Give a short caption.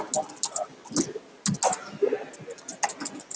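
Typing and clicking on a laptop keyboard, with irregular runs of keystrokes.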